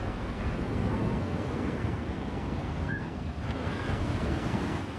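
Small waves breaking and washing up the sand at the water's edge, with wind rumbling on the microphone.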